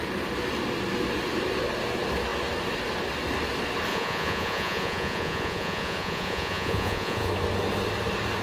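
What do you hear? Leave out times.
Countertop blender motor running steadily, puréeing a thick mash of scotch bonnet peppers, mango and garlic.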